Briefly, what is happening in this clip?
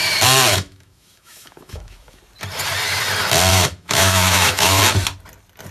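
Cordless drill driving a hole saw through the bus's wooden plank floor, run in stop-start bursts.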